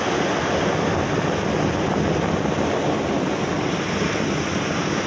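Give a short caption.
Surf breaking and washing up a sandy beach, mixed with strong wind on the microphone: a loud, steady rush with no distinct breaks.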